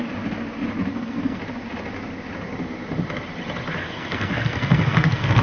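Model train running past on the layout's track: its motor hums and its wheels click rapidly over the rail joints. It grows louder in the second half as the train comes close by.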